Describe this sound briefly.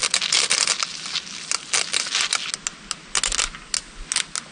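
Plastic clicks, knocks and scraping from a Kärcher pressure washer's trigger gun and spray lance being handled and fitted together.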